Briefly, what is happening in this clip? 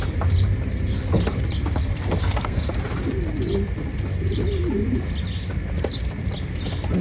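American Show Racer pigeons cooing now and then, with a few sharp wing flaps.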